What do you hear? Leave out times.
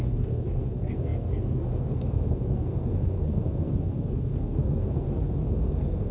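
Loud, steady low rumbling drone.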